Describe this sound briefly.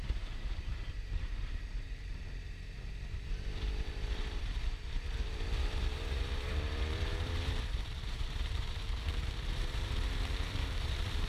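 BMW R1200R boxer-twin engine through an Akrapovic titanium exhaust while riding, under heavy wind buffeting on the microphone.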